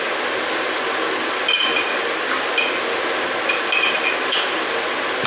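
A utensil clicking and tapping against a dish: a scatter of light clinks, some with a short ring, the loudest about one and a half seconds in and a quick run of them around four seconds, over a steady hiss.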